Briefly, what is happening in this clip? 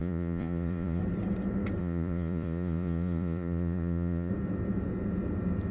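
A steady low hum, with a few faint clicks of a wire whisk against the bowl as it stirs a thin mustard-and-oil dressing.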